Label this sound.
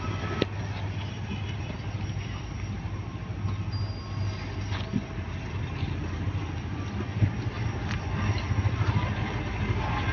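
train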